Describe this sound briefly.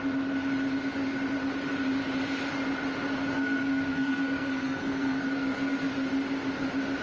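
Steady jet aircraft engine noise: a constant drone with a low hum and a higher whine, holding level throughout.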